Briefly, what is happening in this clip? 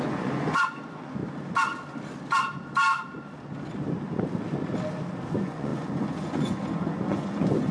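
Railcar rolling slowly along the track, heard from inside the cab as a steady motor hum under the running noise.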